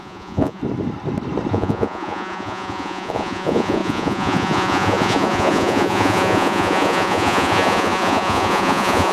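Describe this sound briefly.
Freight train rolling past close by, its boxcars, tank cars and gondolas clattering with a steady clickety-clack of wheels over rail joints.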